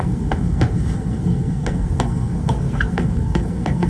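Apple Pencil tip tapping and scratching on the bare glass screen of an iPad Pro while writing: a run of light, uneven clicks, about three a second, each time the tip lands at the start of a stroke. The screen has no protector, and the contact sounds scratchy to the writer.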